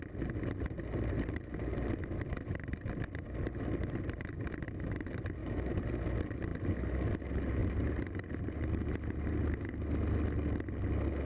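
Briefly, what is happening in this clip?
Classic two-stroke scooter engine running steadily at riding speed, heard from on board over a rough gravel road, with wind buffeting the microphone and rattling jolts from the road surface.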